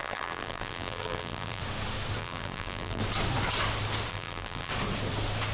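Chalk writing on a blackboard: a longer scrape at the start, then a few short scratches and taps, over a steady low room hum.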